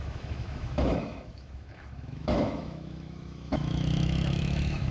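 Two loud metal bangs from a dump truck's steel bed and tailgate as the soil load slides out, about a second and a half apart. Near the end the truck's engine runs steadily.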